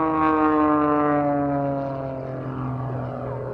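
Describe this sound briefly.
Pitts S-1-11B Super Stinker aerobatic biplane, its Lycoming six-cylinder engine and propeller droning overhead.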